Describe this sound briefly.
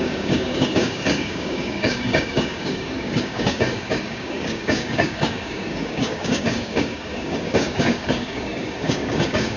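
LHB passenger coaches of an express train running past, their wheels clattering rhythmically over the rail joints.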